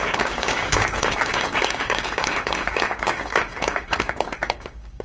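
Small audience applauding, the claps thinning out and dying away about four and a half seconds in.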